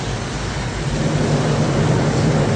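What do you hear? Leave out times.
Automatic wall plastering machine running as it renders a wall, its motor and drive humming steadily with a grinding scrape of plaster.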